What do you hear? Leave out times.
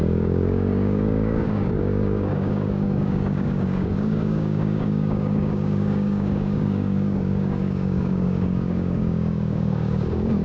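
Yamaha MT-15's 155 cc single-cylinder engine through an Akrapovic full-system exhaust, heard from on board while riding. The engine note climbs and drops back again and again as the bike accelerates and eases off.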